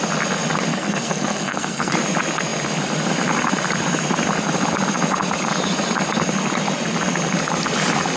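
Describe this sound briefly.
Short rib soup boiling hard in a small aluminium pot on a SOTO G-Stove gas burner: irregular bubbling and popping over a steady burner rush.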